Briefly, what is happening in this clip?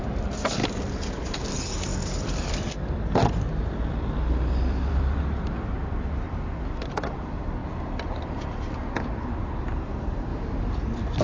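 Scattered clicks, rattles and scrapes of hand tools and coaxial antenna cable being handled, over a low rumble of vehicle traffic.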